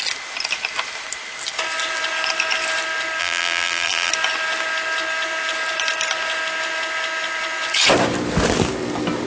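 Sugar syrup dripping and trickling from a ladle through a plastic canning funnel into a glass mason jar, faint, with a steady tone underneath for several seconds. A single sharp knock comes about seven and a half seconds in.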